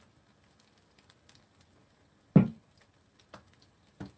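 Kimchi pancake frying in oil in a pan, a faint steady sizzle, with utensil clicks from the batter bowl and one sharp knock about two and a half seconds in.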